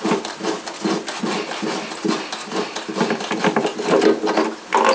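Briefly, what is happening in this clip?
Plastic coupling nut of a braided toilet supply line being unscrewed by hand from the shank of the old fill valve.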